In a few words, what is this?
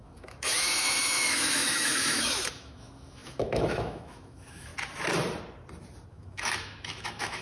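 drill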